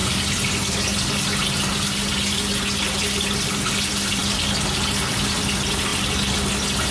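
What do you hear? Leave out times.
Water running steadily, with a low, even hum beneath it.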